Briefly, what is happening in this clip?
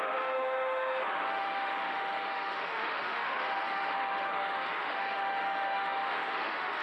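CB radio receiver on channel 28 hissing with skip static between transmissions, crossed by faint whistles from other carriers.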